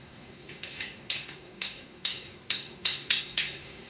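A hand-held metal garlic press and a spoon clicking and scraping together as crushed garlic is worked out of the press over the pan. There are about eight sharp clicks roughly half a second apart, starting about a second in.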